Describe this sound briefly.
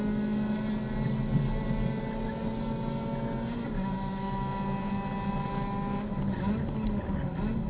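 Race car engine heard from inside the cockpit under full throttle.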